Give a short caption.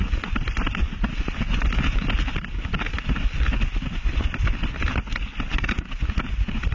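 Rumble and jolting from an action camera harnessed to the back of a running dog, with many rapid, irregular knocks as the camera and harness shake with its strides.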